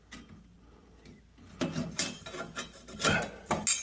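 Sheet-metal parts in a Burnham ES2 gas boiler's burner compartment scraping and knocking as they are handled. It starts about two seconds in, with a few sharper metal knocks.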